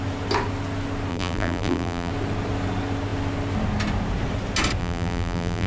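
A few sharp metallic clicks and clinks from a stainless-steel wire grill rack and raw chicken being handled on it, the loudest about four and a half seconds in, over a steady low machine hum.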